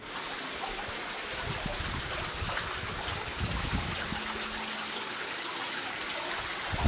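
Wind outdoors: a steady rushing hiss, with gusts buffeting the microphone and the strongest gust about six and a half seconds in.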